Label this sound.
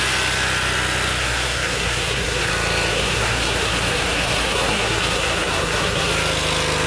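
lawn tractor engine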